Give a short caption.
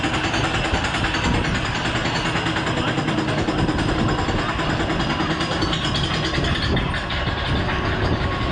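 Roller coaster chain lift hauling the train up the lift hill.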